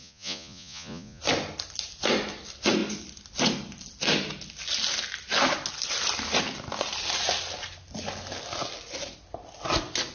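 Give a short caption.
Hands squeezing, pressing and stretching slime in a plastic box: irregular sticky crackling and popping from air bubbles in the slime, and tearing sounds as it is pulled apart, coming in bursts with a few quiet pauses.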